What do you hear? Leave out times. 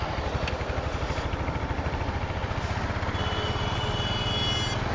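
Royal Enfield Hunter 350's single-cylinder engine running steadily while the bike is ridden, a dense low pulsing thump, with wind and road noise over it.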